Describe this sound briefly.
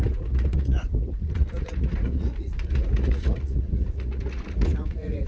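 Wooden boat under way: a loud, dense low rumble of its engine and the water along the hull, with wind buffeting the microphone.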